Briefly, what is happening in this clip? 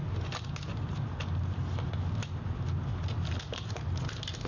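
Small plastic clicks and crackles as ribbon cables and connectors are unplugged from a laptop motherboard, over a steady low hum.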